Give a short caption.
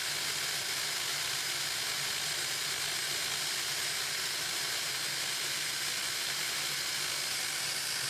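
Home-built turbocharger jet engine (gas turbine) running steadily: a loud, even rushing hiss with a thin high whine held on top.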